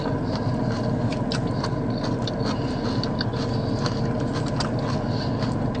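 A person chewing a mouthful of salad, with small scattered crunches and clicks, over the steady hum of a car's air conditioning.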